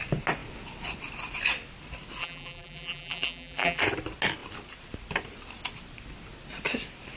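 Metal spoons scraping and clinking against a stainless steel bowl as a soft filling is scooped and pressed into hollowed vegetables: scattered small clicks, with a quick run of three louder clinks about four seconds in.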